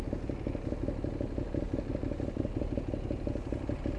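Ducati Monster 821's L-twin engine running steadily at an even, unchanging speed, its rapid firing pulses heard from the rider's seat.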